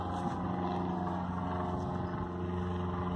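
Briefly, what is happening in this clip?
Steady propeller hum of a multi-rotor camera drone in flight.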